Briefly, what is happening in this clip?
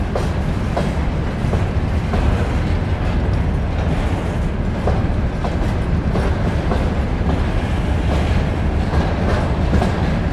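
Freight train wagons rolling past, with a steady low rumble and irregular clanks and knocks from the wagons.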